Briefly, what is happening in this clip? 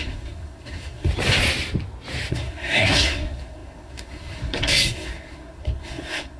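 A person moving through a repeated overhead hand strike, barefoot on foam mats.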